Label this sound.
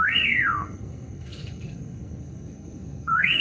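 nightjar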